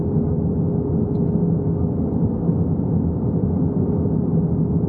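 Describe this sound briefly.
Steady cabin noise inside an Airbus A321-231 in flight: the rush of air over the fuselage and the drone of its IAE V2500 turbofan engines, with a thin steady hum running through it.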